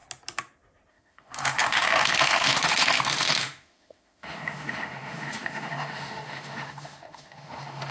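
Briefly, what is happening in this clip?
Many glass marbles rolling and clattering down a wooden marble-run track with a wavy groove: a dense, fast stream of clicks and rattles. It comes in several runs broken by short silences, and the last run is quieter.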